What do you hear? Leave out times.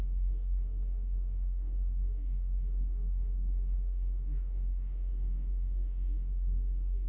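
Ship's diesel engines droning steadily, a deep constant rumble with a steady hum over it, heard from the deck of a bulk carrier under way.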